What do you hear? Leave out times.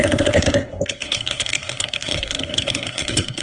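Typing on a compact mechanical keyboard, in changing styles: ordinary runs of keystrokes.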